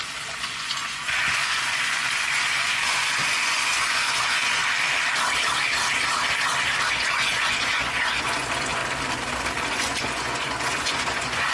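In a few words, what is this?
frying pan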